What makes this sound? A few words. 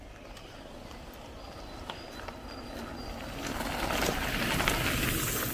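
bicycle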